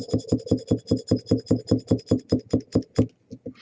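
A plastic syringe dispensing flavour concentrate into a small glass bottle, its plunger chattering in a rapid run of clicks, about seven a second, that slow and die away about three seconds in.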